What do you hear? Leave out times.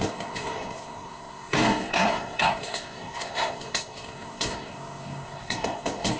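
Scattered clicks and knocks of small metal parts and a hand tool working at the cord clamp on the dryer's sheet-metal back panel, loosening the old three-prong power cord.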